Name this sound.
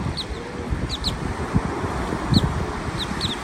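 bird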